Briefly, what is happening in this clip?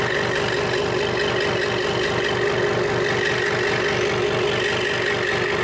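Hegner Multicut 2S scroll saw running steadily, its blade stroking rapidly up and down as it cuts through a small piece of wood.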